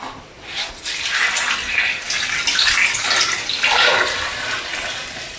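Water poured slowly from a plastic jug into a stainless steel pot of chopped vegetables, a splashing, trickling stream. It starts about a second in and stops just before the end.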